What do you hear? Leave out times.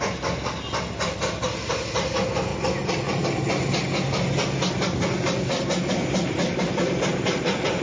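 Darjeeling Himalayan Railway narrow-gauge steam locomotive chuffing in a quick, even rhythm.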